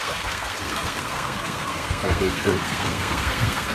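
Steady trickle of running water.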